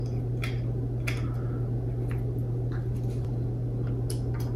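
Scattered small clicks and ticks of a tiny screwdriver and fingers working at a small plastic battery compartment, over a steady low hum.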